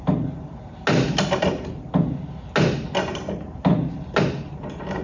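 A hand wrench being worked on a fitting at the top of a forklift mast's hydraulic cylinder: a string of about a dozen sharp metallic clanks and clicks, irregularly spaced, each ringing briefly.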